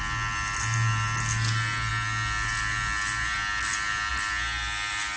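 Powertec TR-1700 electric hair clipper running with a steady buzz as it cuts short, thick hair on the side of the head above the ear.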